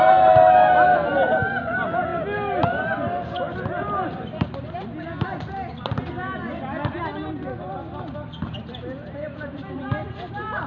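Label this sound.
basketball game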